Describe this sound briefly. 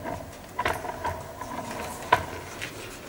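Sparse, quiet percussive sounds from the string players: scattered short taps and brief plucked notes.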